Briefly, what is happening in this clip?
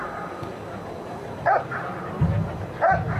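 German Shepherd Dog barking at a trial helper who stands still with a protection sleeve, guarding him in the hold-and-bark: five loud, short barks at uneven intervals.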